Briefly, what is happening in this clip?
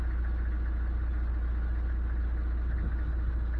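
Engine of a stopped vehicle idling, a steady low rumble.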